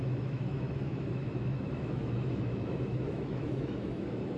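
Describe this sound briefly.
New York City subway 2 train moving out along the platform of an underground station and gathering speed. Its wheels and motors keep up a loud, steady rumble with a low hum.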